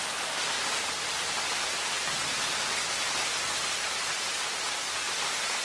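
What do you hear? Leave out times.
Heavy rain falling steadily onto waterlogged ground and standing water, a dense, even hiss.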